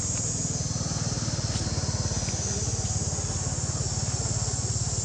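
A small engine running steadily with a fast, even pulse, getting a little louder about half a second in.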